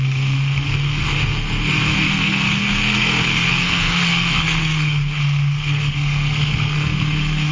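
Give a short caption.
Neon's four-cylinder engine at track speed, heard from on board: a mostly steady engine note that drops and rises again several times as the car lifts and accelerates through the corners, over steady wind and tyre hiss.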